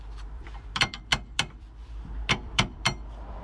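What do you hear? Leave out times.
Metal hand tools clinking and tapping against a VW Golf Mk4's rear brake caliper while the worn brake pads are worked loose.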